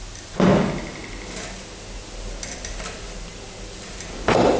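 Thin copper wire being wrapped by hand around a bundle of three thicker copper wires, with faint ticking of wire on wire. Two sharp knocks stand out, about four seconds apart.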